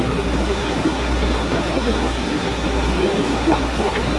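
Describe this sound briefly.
Aquarium water trickling and bubbling, a continuous fine crackle over a low steady hum.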